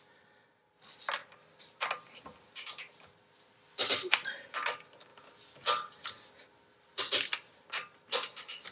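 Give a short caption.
Click-type torque wrench ratcheting on a wheel's lug nuts.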